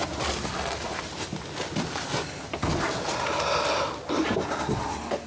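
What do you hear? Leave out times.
Rustling and handling noise of someone moving about inside a small room.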